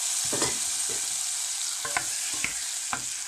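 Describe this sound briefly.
A ghee tempering of mustard seeds, curry leaves and red chillies sizzling as it meets cooked dal in an aluminium pressure cooker.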